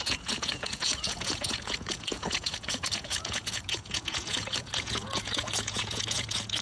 Soundscapes > Nature
Charlie Chaplin the sheep , sucking on a bottle feeding 03/12/2023
Charlie Chaplin the sheep , sucking on a bottle feeding
baby-sheep, bottle-feeding